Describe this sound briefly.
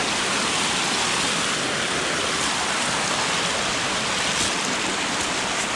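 Small mountain stream rushing over rocks close by, a steady rush of water.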